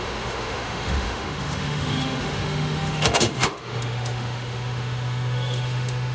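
A steady machine hum with a constant rushing noise. A brief rattle of sharp clicks comes a little over three seconds in.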